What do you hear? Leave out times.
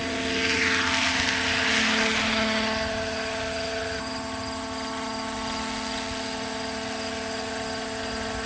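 Electric 700-size radio-controlled model helicopter flying, its brushless motor and rotors giving a steady, even whine made of several held tones.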